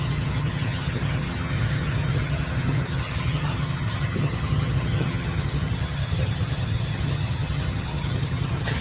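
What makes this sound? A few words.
car engine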